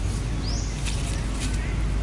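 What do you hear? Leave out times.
Outdoor ambience.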